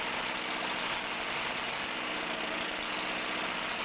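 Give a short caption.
Model air-cooled 90-degree V-twin engine, fitted with two ignition systems, running steadily.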